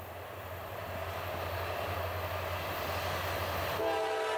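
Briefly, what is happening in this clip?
Diesel freight locomotive's air horn sounding the grade-crossing signal as the train approaches: long, long, short, long, each blast a chord of several notes.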